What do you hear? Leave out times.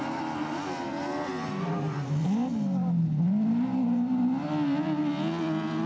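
Autocross racing buggy engine at full race pace on a dirt track, its revs climbing and dropping back again and again as it drives through corners.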